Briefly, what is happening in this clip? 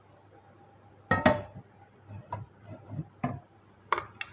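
Wooden spatula knocking and scraping against a pan and a plate as roasted corn kernels are emptied out of the pan onto the plate.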